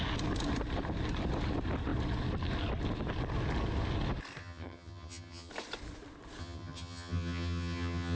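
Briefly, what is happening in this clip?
Wind rushing over the microphone and knobby mountain-bike tyres rumbling over gravel and grass track while riding at speed.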